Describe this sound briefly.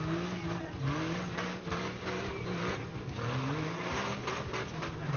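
Off-road buggy engine revving hard in repeated rising surges, falling back between them, as the buggy labours up a steep muddy slope under heavy load.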